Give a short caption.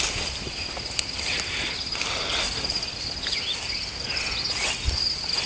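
A steady high-pitched trilling of insects, with the swishing and rustling of tall grass and brush being walked through.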